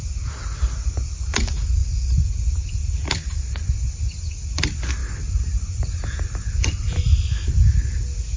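Bypass hand pruners snipping small dormant branches off a young apple tree: five sharp snips, each a second and a half to two seconds apart.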